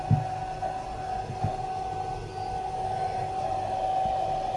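Hair dryer running steadily: an airy rush with a strong, steady whine. It is heating the phone's glued back cover to soften the double-sided tape. Two low knocks sound in the first two seconds.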